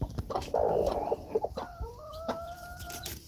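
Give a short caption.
Mother hen clucking softly and repeatedly, mixed with many short sharp taps of beaks pecking feed off a wooden ledge.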